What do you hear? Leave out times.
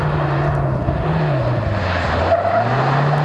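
Mitsubishi Starion rally car driven hard on loose sandy gravel, its engine revving up and dropping back again and again through gear changes and throttle lifts.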